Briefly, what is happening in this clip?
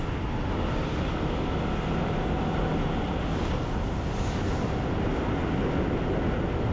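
Steady noise of a moving vehicle on the road, a continuous rumble and hum with no pauses.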